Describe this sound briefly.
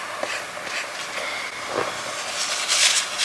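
Toothbrush being cleaned in salt water and the water drained off.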